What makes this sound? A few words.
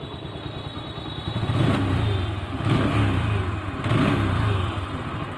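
motorcycle engine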